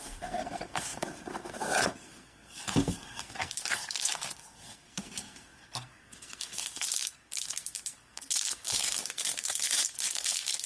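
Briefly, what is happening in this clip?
Foil trading-card pack crinkling and tearing as it is worked open by hand, in irregular bursts of crackly rustling.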